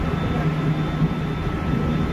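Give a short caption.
Steady running noise inside the front of a Hokuhoku Line electric train moving at speed: a constant low rumble of wheels on rail with a steady low hum and a faint high whine.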